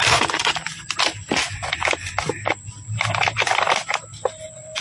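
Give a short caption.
Crunching, crinkling rustles and clicks in irregular bursts from hands working with potting materials.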